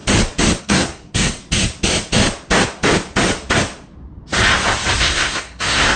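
Compressed-air blow gun giving short puffs, about three a second, to blow dust out of a Husqvarna 555 chainsaw's air filter. After a brief pause, near the end, come two longer blasts of about a second each.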